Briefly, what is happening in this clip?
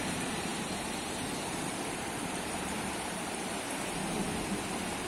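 Heavy rain falling on a flooded street while a torrent of muddy floodwater rushes across it, a steady unbroken wash of water noise.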